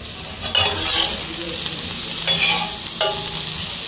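Sliced onions, tomatoes and green chillies sizzling as they are sautéed in a flat pan, with a steady high hiss. Three stirring strokes scrape across the pan, the first just under a second in and the last about three seconds in.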